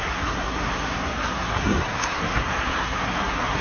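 Steady outdoor background noise with a low rumble, like distant road traffic.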